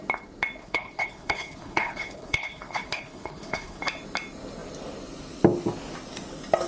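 A stainless-steel spoon is tapped repeatedly against a nonstick wok and wooden spatula, about three light ringing clicks a second, knocking chopped garlic into hot oil. The tapping stops about four and a half seconds in, leaving the faint sizzle of garlic frying, with a single knock about five and a half seconds in.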